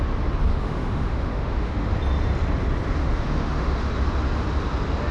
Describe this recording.
"Morning (far) walk AR-II with break in the time of COVID19" Soundwalk, Chapter CXVIII of Ascolto il tuo cuore, città. I listen to your heart, city, Friday, August 14th, 2020. Walk to a (former borderline far) destination; five months and four days after the first soundwalk (March 10th) during the night of closure by the law of all the public places due to the epidemic of COVID19. Round trip where the two audio files are joined in a single file separated by a silence of 7 seconds. first path: beginning at 10:51 a.m. end at 11:16 a.m., duration 25’02”, second path: beginning at 03:27 p.m. end al 03:54 p.m., duration 27’29”, Total duration of recording 00:52:38, As binaural recording is suggested headphones listening. Both paths are associated with synchronized GPS track recorded in the (kmz, kml, gpx) files downloadable here: first path: second path: Go to Chapter LX, Wednesday, April 29th 2020 and Chapter CXVIII, Thursday July 16th 2020: same path and similar hours.